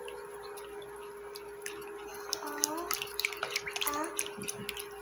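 Wooden spoon stirring warm milk in a glass bowl: soft liquid swishing, with light ticks of the spoon against the glass that grow more frequent from about halfway on.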